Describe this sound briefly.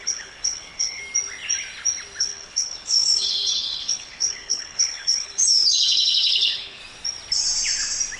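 Woodland birdsong from several birds.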